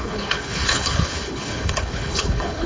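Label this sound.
spanner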